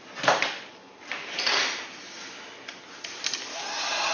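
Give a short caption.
Electric heat gun running steadily, a fan hum with a whine of several steady tones, heating shrink tubing over a brass fitting.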